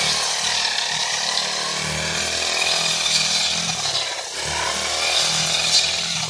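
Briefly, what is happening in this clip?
Backpack brush cutter's small petrol engine running hard as it cuts green fodder.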